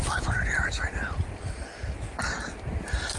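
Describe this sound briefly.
People pushing on foot through dense, dry brush: twigs and branches snapping and clicking against gear.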